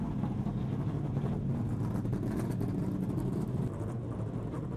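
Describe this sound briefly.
Race car engines idling steadily on the starting grid.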